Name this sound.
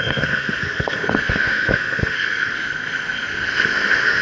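surf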